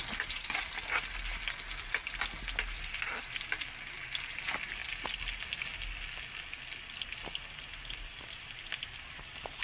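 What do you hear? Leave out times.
Garlic sizzling in hot oil in a steel wok, stirred with a metal spatula that scrapes and clicks against the pan.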